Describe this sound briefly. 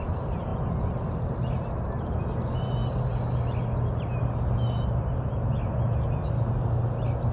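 Outdoor ambience.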